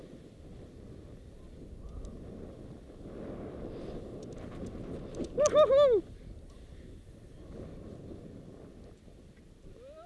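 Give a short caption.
Skis running downhill through snow, with wind rushing over a helmet camera's microphone.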